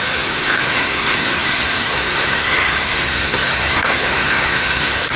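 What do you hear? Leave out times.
A few short sharp clicks and taps over a steady faint outdoor hiss.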